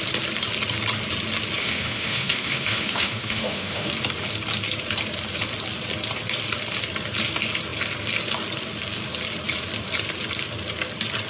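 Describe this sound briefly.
Pieces of fish frying in hot oil in a pan.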